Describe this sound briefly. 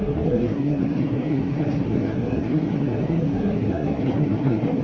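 Steady roar inside the cabin of a Boeing 777-300ER climbing out, with the GE90-115B engines and airflow heard from a window seat over the wing.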